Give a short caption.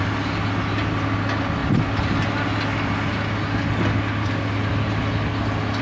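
Hidromek MG 330 motor grader's diesel engine running steadily as the machine pushes its blade through soil.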